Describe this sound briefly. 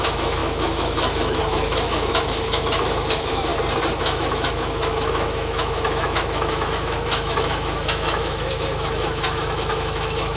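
Tractor engine running steadily under load while pulling a tractor-mounted groundnut digger, with a steady hum and a constant fine rattling from the digger as it lifts the plants and soil.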